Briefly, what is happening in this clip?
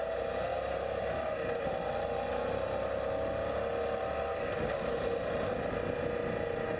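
Yamaha Super Ténéré motorcycle engine running at steady cruising speed on a gravel road, its note rising and falling slightly with the throttle, under wind and tyre rumble on the bike-mounted camera.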